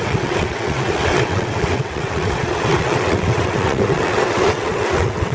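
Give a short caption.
Waterfall water rushing steadily.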